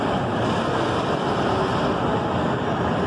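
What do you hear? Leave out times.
Steady din of a large indoor shopping-mall hall: an even rumbling hiss with no distinct events, holding the same level throughout.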